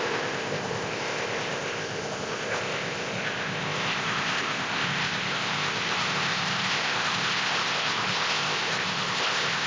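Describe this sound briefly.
Outboard motor running steadily with the boat under way: a steady engine hum under a heavy rush of wind and water noise.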